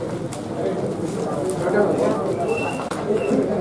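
Several people's voices talking over one another in the background, with no single clear speaker. A brief thin high chirp sounds about three seconds in.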